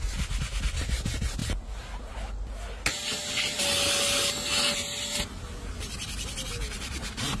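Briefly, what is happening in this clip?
Rapid, dense scrubbing and rubbing on car interior trim during detailing.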